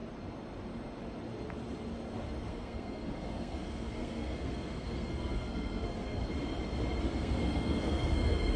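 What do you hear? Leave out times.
Hankyu 9300 series electric train pulling out and accelerating past.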